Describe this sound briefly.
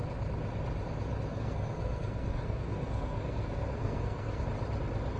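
The de Havilland Canada DHC-4 Caribou's twin Pratt & Whitney R-2000 radial piston engines running as it taxis.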